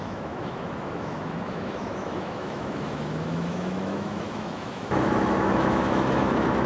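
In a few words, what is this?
road traffic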